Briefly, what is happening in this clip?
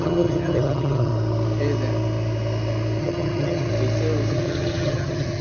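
JCB backhoe loader's diesel engine running steadily at a constant speed, a low even hum, with faint voices in the background.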